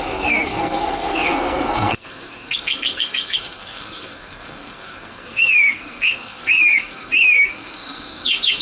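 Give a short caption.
A steady insect drone of crickets or cicadas, with a bird repeatedly giving short, quick whistled notes in runs of four or five.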